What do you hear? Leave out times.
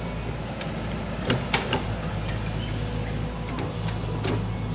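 Foton crawler excavator's diesel engine running steadily under hydraulic load as it digs, with short sharp metallic clanks and knocks from the bucket and digging arm, several of them in quick pairs.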